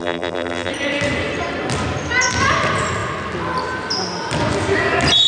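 Basketball being dribbled and bounced on a hardwood gym floor, with players' shoes squeaking and voices echoing in a large hall. A high steady tone begins about five seconds in.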